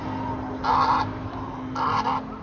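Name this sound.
goose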